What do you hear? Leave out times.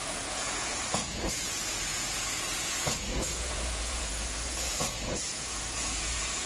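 Automatic paint spray gun on a door-spraying machine hissing as compressed air atomizes the paint, switching on and off.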